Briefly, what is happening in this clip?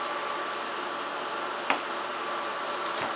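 Steady hum and buzz of a portable induction cooktop running under a heating comal, with a few light knocks as masa and a wooden board are handled.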